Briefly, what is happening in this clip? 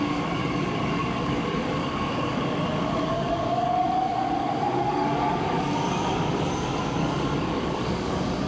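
DB class 442 (Bombardier Talent 2) electric S-Bahn train standing at an underground platform, its equipment giving a steady hum over a rumbling background.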